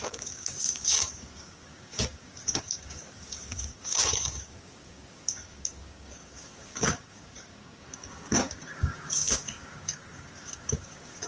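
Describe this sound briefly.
Slime being played with: irregular clicks and crackles, some coming in close clusters, with quieter gaps between.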